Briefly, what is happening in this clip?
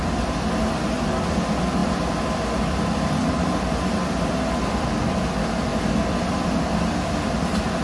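Steady mechanical hum of running machinery or ventilation, even and unchanging, with a faint steady tone over it and a few faint light ticks.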